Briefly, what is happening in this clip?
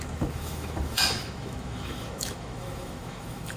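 A metal spoon and fork clinking and scraping against a glass jar and a plate while eating: scattered sharp clinks, about a dozen, at uneven intervals.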